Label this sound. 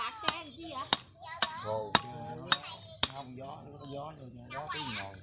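cleaver chopping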